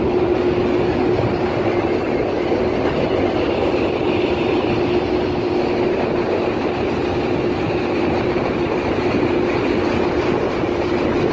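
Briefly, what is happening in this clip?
Jet ski engine running at a steady cruising speed: an even drone with one constant tone, over a rush of water and wind.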